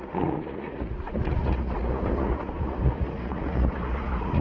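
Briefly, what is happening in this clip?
Mountain bike riding a rough trail: wind buffeting the microphone over tyre noise and the irregular rattling and knocking of the bike.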